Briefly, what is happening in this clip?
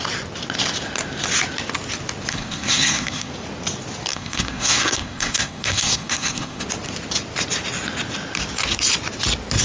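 Paper pieces being handled on a cork desk: quiet, irregular rustles, slides and light taps as cut paper circles are picked up, moved and tucked into paper pockets.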